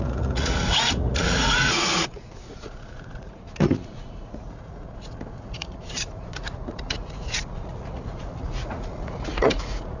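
Cordless drill driving screws into a plywood battery tray: two short bursts of whine, about a half and one and a half seconds in. A few light knocks and ticks follow as the wood and battery are handled, the sharpest around three and a half seconds in and near the end.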